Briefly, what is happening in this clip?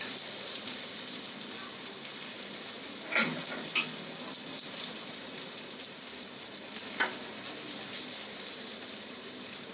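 Onion-and-spice masala paste sizzling steadily in a kadai after water has been added to keep it from burning, easing slightly over time.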